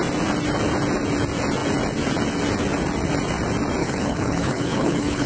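Wind rushing over the microphone of a vehicle moving at high highway speed, with a steady engine tone underneath.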